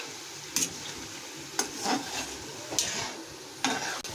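Kababs deep-frying in a kadhai of hot oil with a steady sizzle. A metal slotted spoon clinks and scrapes against the pan about once a second as the kababs are turned.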